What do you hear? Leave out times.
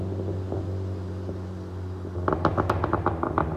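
A car's engine revving hard, rising in pitch.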